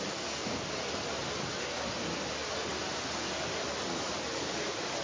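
A long train of model coal hopper wagons rolling past on the track, giving a steady rushing rumble of wheels on rails.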